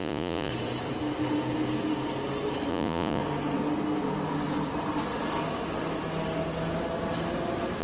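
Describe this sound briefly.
Alexandria tram running along its street tracks: wheels on the rails and a low motor hum that rises slightly in pitch.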